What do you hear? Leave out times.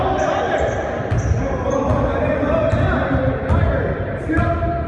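Basketball bouncing on a hardwood gym floor during play, with repeated thuds, amid players' shouts and calls that echo in the large hall.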